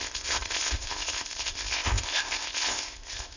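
Optic football card hanger box being opened by hand: irregular crinkling and tearing of its packaging, easing off near the end.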